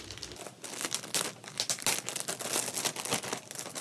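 Thin plastic wrapping crinkling and crackling as it is handled and pulled off a new laptop, in quick irregular crackles with the sharpest ones about a second and a half and two seconds in.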